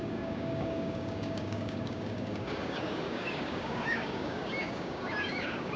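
Steady outdoor background noise with a faint hum; from about two and a half seconds in, birds chirping in short rising and falling calls over it.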